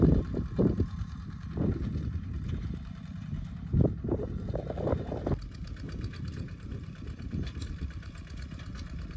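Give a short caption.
Single-cylinder diesel engine of a two-wheel walk-behind tractor running steadily under load as it plows wet soil with cage wheels.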